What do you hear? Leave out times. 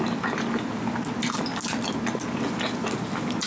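A person chewing a mouthful of cheesy meatball with lips closed: soft, wet mouth clicks and smacks, scattered and irregular.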